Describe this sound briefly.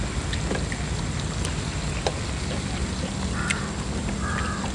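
Eating sounds at a moo kratha pan: chewing and scattered clicks and taps of chopsticks against the metal pan.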